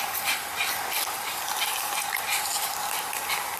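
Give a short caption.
A puppy's teeth clicking and scraping on a small plastic toothbrush as it is brushed and chews at the brush.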